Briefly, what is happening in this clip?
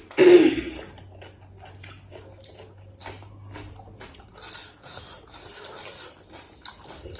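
People chewing and biting into steamed chicken momos, with many small wet mouth clicks and smacks.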